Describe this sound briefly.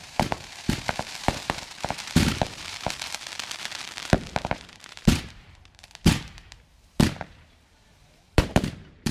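Fireworks going off close by: a dense barrage of launch thumps, bangs and crackling.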